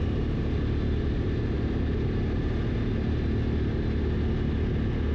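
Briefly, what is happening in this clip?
Utility side-by-side (UTV) engine running steadily while it drives along a dirt and gravel track. The drone shifts in pitch a few times as the speed changes.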